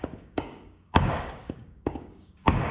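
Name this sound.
hammer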